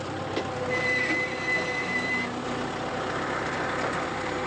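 Tractor engine running steadily under load while pulling a carrot bed-shaping implement, its spiked roller turning through the soil. A thin high whine sounds for about a second and a half near the start.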